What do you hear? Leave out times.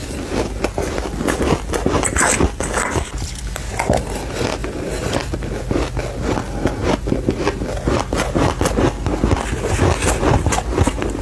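Close-miked crunching and chewing of purple shaved ice: a dense, irregular run of crisp crunches as the ice is bitten and chewed.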